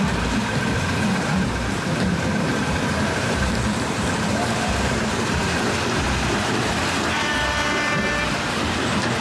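A steady low rumble of truck engines, with a truck horn sounding once for just over a second near the end.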